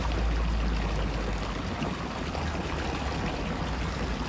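Steady rushing splash of water falling from a fountain.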